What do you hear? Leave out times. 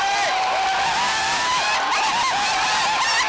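Large roadside crowd cheering, many voices shouting and calling out at once, growing steadily louder.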